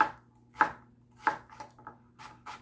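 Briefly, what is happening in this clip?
Chef's knife chopping onion on a plastic cutting board.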